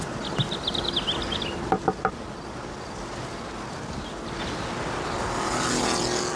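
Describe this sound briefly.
Steady running noise of a car's engine and tyres on the road.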